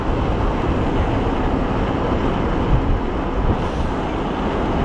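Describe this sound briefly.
Steady wind rumble on the microphone of a moving e-bike, over the hiss of tyres on wet pavement.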